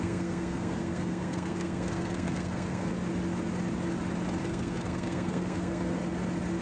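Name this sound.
diesel locomotive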